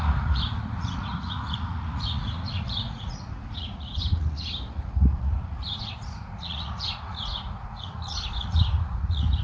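Small birds chirping: many short, high chirps repeating throughout. Underneath is a low rumble that swells near the start and again at the very end.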